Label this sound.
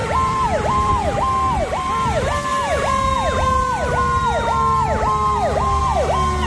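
siren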